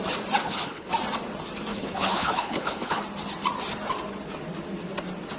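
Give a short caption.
Sports shoes squeaking in short chirps and scuffing on a kabaddi court mat as players shuffle and step, with a few sharp foot slaps.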